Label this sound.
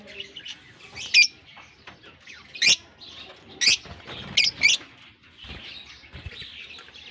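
lovebird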